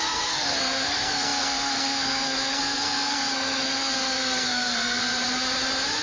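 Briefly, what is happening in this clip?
FPV quadcopter's brushless motors and propellers whining with a hiss of air.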